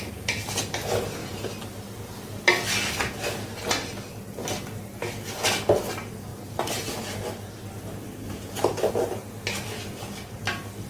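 A spatula scrapes and knocks against a coated cooking pot while stirring pieces of rib meat. The scrapes come in irregular strokes, with several sharper clacks.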